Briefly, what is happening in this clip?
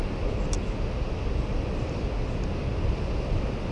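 Steady low rumble of city street traffic picked up by a small action-camera microphone.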